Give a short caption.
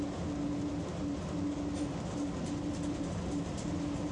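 Steady running noise inside an airport people-mover train car under way, with a low hum that keeps cutting in and out.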